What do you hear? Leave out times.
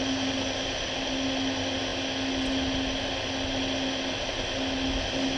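Boeing 747-400 freighter's four General Electric CF6-80C2 turbofan engines running at taxi power: a steady jet whine over a broad rushing rumble.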